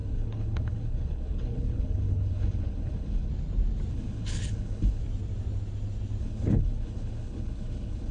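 Steady low rumble of a car's engine and road noise heard inside the cabin, with one sharp thump about two-thirds of the way through and a brief hiss a little past the middle.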